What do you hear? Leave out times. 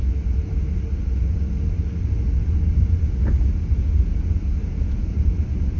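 Car cabin noise at highway speed: a steady low rumble of tyres and engine.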